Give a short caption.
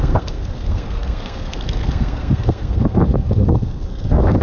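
Heavy wind buffeting an action camera's microphone on a fast road-bike descent.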